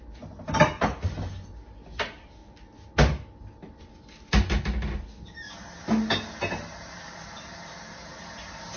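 Wooden kitchen cabinet doors opened and shut, with sharp knocks and clatters as cookware is handled. About five and a half seconds in, a steady hiss of a kitchen faucet running begins.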